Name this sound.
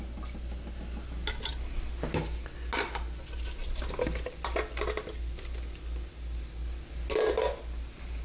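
kitchen tap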